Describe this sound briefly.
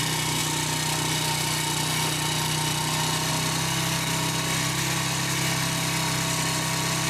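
ATV engine idling with an even pulse.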